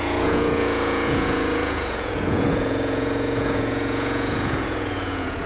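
KTM adventure motorcycle engine idling steadily.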